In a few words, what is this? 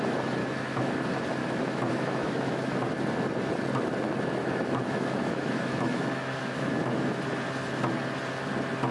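drum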